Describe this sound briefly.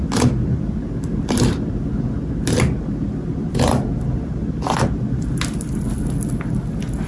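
Hands pressing, poking and stretching a glossy slime.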